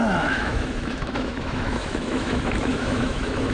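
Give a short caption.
Wind buffeting the microphone of a mountain bike camera, over the rumble of tyres rolling on a dirt single-track trail, with occasional short knocks from the bike going over bumps and a faint steady low hum underneath.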